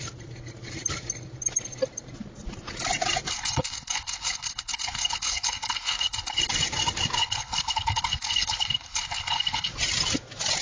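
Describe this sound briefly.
Rapid crackling and clicking from handling the paper and ink tools.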